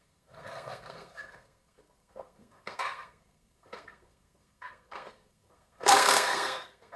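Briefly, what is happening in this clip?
Metal hand tools working on the fuel tank bolts of a Duromax 440cc engine: scattered clicks, clinks and knocks.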